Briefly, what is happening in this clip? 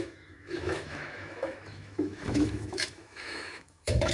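Irregular clinks, knocks and scraping, as of broken tile and building rubble being handled and shifted.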